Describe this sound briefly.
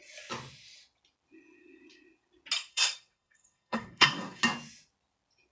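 Metal spoon scraping and knocking against a frying pan and a ceramic bowl as curry is ladled out.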